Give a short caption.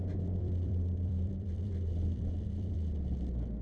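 Track car's engine heard from inside the stripped cabin while it is driven hard, its pitch climbing under acceleration and dropping sharply at gear changes.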